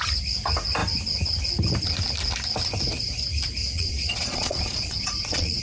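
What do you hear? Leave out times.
Crickets chirring steadily with a continuous high trill. Scattered clicks, knocks and light splashes of kitchen work come through.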